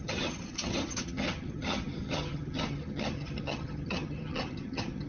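Crunchy chewing of an air-fried tater tot close to the microphone: a steady run of short, crisp crunches, about two or three a second.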